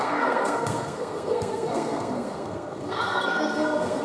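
High-pitched children's voices shouting and calling in an indoor sports hall, with one long, high call about three seconds in.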